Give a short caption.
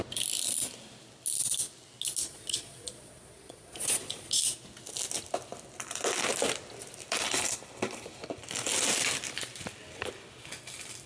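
Clear plastic shrink-wrap being torn and peeled off a product box: a series of short, irregular crinkling rips with quiet gaps between them.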